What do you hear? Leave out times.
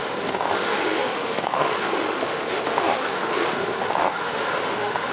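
Several vintage motocross motorcycle engines running.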